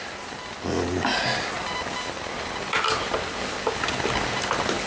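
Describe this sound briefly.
Handling noises from taking apart a Kirby G4 vacuum.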